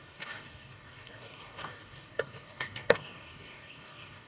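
Cleavers chopping raw beef on wooden chopping blocks: irregular knocks, about six over a few seconds, the loudest about three seconds in.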